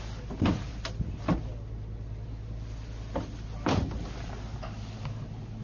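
Wooden wardrobe or cabinet doors knocking and clicking as they are opened and shut: about half a dozen sharp knocks, the loudest about a second in and again near the four-second mark, over a low steady hum.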